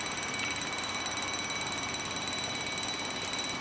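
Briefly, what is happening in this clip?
Level crossing warning bell ringing steadily, with the barriers down: the signal that a train is approaching.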